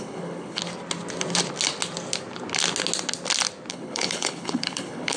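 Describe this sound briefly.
Clear plastic packaging crinkling as a squishy toy is handled and squeezed inside its bag. The crackles are irregular.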